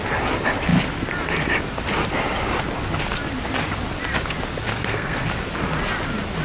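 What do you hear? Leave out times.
Footsteps on short mown grass while walking with a handheld camera, heard as a faint, irregular patter of soft steps and handling rustle.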